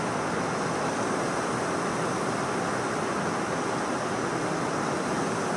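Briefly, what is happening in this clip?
Steady rush of water pouring over a dam, an even noise that does not change.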